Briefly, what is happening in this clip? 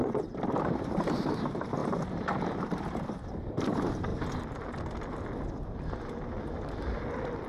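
Downhill mountain bike clattering over a rocky trail.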